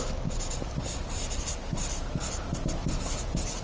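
Dry-erase marker writing on a whiteboard: a series of short, faint strokes with small ticks as the marker touches the board.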